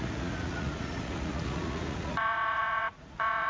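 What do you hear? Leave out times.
Road noise with a faint siren falling in pitch.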